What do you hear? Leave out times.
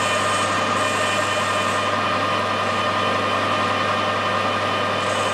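Metal lathe running under power while a carbide insert tool turns a threaded steel part, the drive giving a steady hum with a constant whine over it.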